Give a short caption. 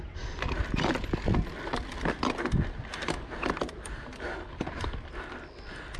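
Mountain bike rolling down a rough dirt-and-rock descent: irregular knocks and rattles from the bike and tyres over a steady low rumble.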